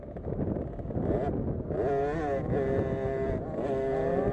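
KTM SX50 minibike's 50cc single-cylinder two-stroke engine under throttle. The pitch climbs about a second in, wavers, then holds level twice near the end as the throttle is held.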